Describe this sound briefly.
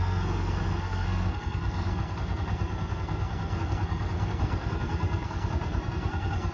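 John Deere 310C backhoe loader's diesel engine running steadily while the machine holds itself up on its boom and bucket.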